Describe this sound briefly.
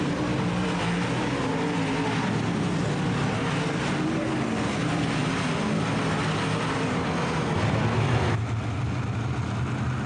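Dirt-track race car engines running hard, their pitch rising and falling.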